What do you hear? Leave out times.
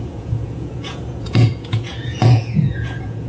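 Snap-lock clips on the plastic lid of a glass food container being unclipped.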